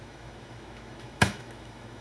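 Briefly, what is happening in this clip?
Plastic water bottle tossed again and again in bottle flips, knocking and clattering onto a tile floor: irregular sharp hits, about a dozen.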